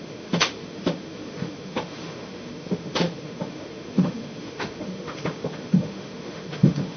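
Light, sharp clicks and taps at uneven intervals, about fifteen of them, over quiet room tone: small handling noises close to the microphone.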